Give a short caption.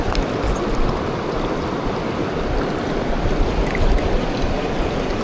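River water running steadily.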